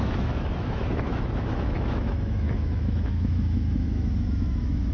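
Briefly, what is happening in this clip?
Aprilia sport bike engine accelerating through the gears.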